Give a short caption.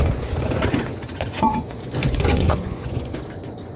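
Small pet birds rustling and fluttering, in two short spells.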